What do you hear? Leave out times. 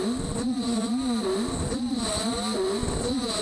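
Beaver HDZero CNC router milling an aluminium plate: motor tones rise and fall in pitch over and over as the axes move back and forth, over a steady high whine and a rough, irregular rattle from the cut.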